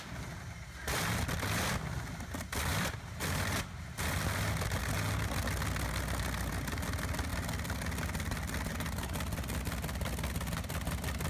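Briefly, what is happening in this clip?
Old Curtiss-Wright aircraft engine on a test stand cold-starting through short open exhaust stacks.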